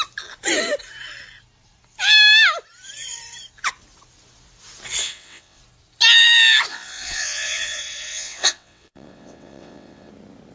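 A cat meowing loudly: several drawn-out, high-pitched cries with bending pitch, the loudest about two and six seconds in, with shorter calls near the start.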